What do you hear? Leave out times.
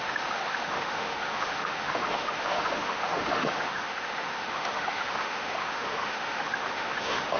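Shallow creek running steadily over stones.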